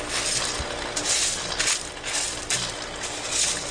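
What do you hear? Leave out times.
Expanded clay pebbles clinking and crunching against each other as hands dig through an aquaponic grow bed, in several irregular short bursts.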